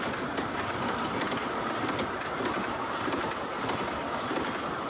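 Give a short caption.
A 15-inch-gauge steam locomotive and its coaches approaching.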